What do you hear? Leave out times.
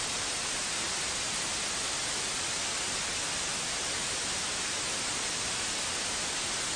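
Loud, steady static hiss with no other sound in it and no change in level or character.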